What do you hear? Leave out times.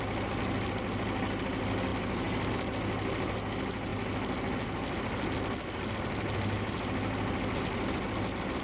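Small vintage tractor engine running steadily at working speed while the tractor drives across a meadow.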